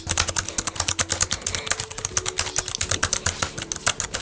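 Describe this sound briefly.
Fast typing on the Arteck Bluetooth keyboard's low-profile scissor-switch keys: a quick, irregular run of light key clicks.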